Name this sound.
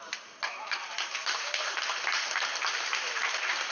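applause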